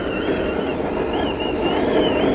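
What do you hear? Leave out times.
Brushed electric motor and drivetrain of an MST RMX 2.5 RC drift car whining, the pitch wavering up and down with the throttle as the car drifts, over a steady rushing noise of its tyres sliding on rough asphalt.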